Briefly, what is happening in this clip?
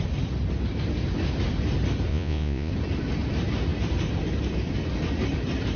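Freight train cars rolling past close by, covered hoppers and boxcars, in a steady low rumble with faint repeated clicks of the wheels over the rail joints.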